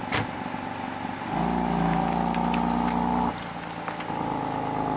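BMW M3 F80's twin-turbo 3.0-litre S55 straight-six running at idle through its quad exhaust. It is raised and held at higher revs for about two seconds, then drops back to idle. A single sharp click comes just before.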